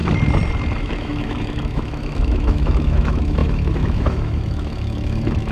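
Mountain bike descending a steep, technical rocky trail: a steady low rumble of tyres rolling over rough ground, broken by frequent short knocks and rattles from the bike.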